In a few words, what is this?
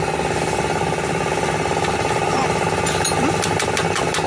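machine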